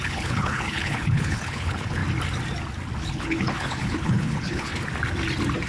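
Water trickling and churning around a pedal-driven water bike as it is pedalled across a lake, with a couple of dull low thumps.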